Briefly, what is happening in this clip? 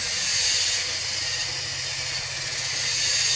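Forest ambience.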